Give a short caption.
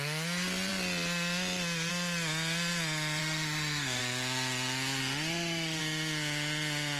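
Large Stihl Magnum chainsaw running at full throttle as it cuts through a big maple log.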